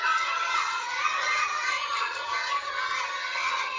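A roomful of young children all shouting out at once, many high voices overlapping in a steady loud din.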